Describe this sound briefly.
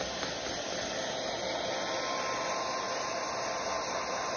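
Hair dryer running steadily, an even rushing hiss with a faint steady whine.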